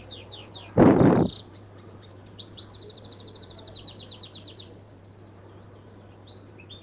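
Caged European goldfinch singing: quick twittering notes, then a fast, even trill of about ten notes a second that stops about four and a half seconds in, and a few more notes near the end. About half a second in, a brief loud rushing noise lasting half a second drowns everything out.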